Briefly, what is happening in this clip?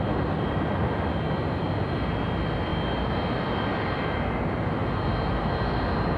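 Boeing 747 jet airliner on final approach, its engines making a steady rushing noise with a faint high whine.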